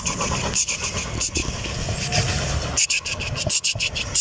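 Steam locomotive Flying Scotsman and its coaches pulling away into the distance, heard as a faint uneven rumble under wind noise, with intermittent high-pitched chirps that come thicker about three seconds in.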